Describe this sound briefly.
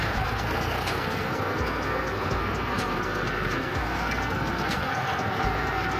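Farm tractor's diesel engine running steadily as the tractor drives along, heard close up from the driver's seat, with a constant clattering rattle over the low engine rumble.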